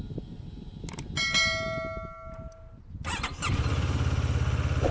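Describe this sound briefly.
CF Moto 650MT parallel-twin motorcycle engine being started: a few clicks.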